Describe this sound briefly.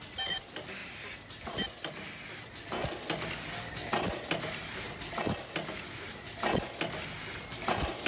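Automatic double-station headband KN95 mask-making machines running.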